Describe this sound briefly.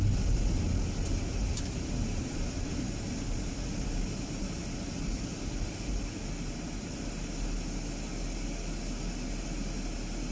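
Car driving.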